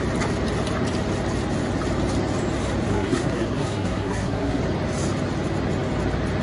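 Steady rush of water running from a faucet hose into a dog-bathing tub.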